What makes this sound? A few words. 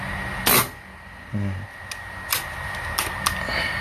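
air rifle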